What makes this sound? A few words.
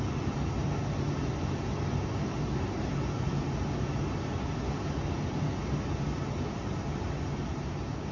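truck engine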